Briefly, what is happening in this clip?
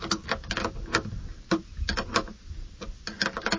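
Stainless steel bolts, nuts and a hand tool clinking and rattling as a stainless flat bracket is bolted on by hand.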